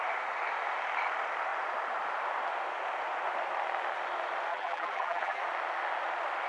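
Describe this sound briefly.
Steady drone of a Diamond single-engine light aircraft's piston engine at take-off power, heard from a distance as it takes off and climbs away.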